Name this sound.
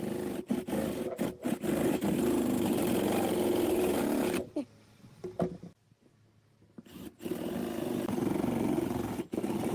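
drill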